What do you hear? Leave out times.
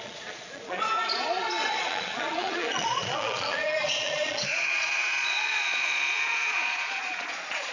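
Basketball game sounds in a gym: sneakers squeaking on the hardwood court, the ball bouncing, and players' voices echoing.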